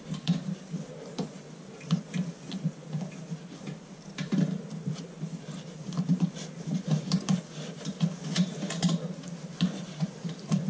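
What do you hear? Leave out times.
Irregular small clicks and taps of hands handling an air compressor's plastic pressure switch and its wires.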